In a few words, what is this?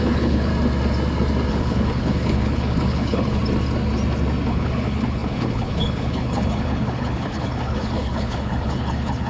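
bulldozer engine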